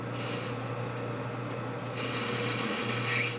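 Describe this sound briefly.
A shop machine tool running with a steady motor hum.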